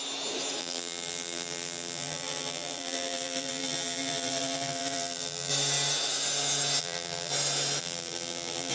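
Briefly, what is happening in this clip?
Angle grinder with a diamond-rimmed disc dry-cutting a solid stone composite shower base, running steadily with a high whine.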